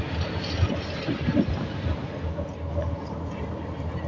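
Engine and road noise of a moving motor rickshaw, heard from on board: a steady low drone under an even rushing noise.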